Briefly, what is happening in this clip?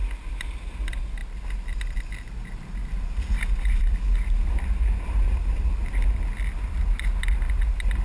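Wind buffeting the microphone of a snowboarder's action camera during a fast run, a heavy low rumble that rises and falls, mixed with the snowboard's edge scraping and chattering over groomed snow.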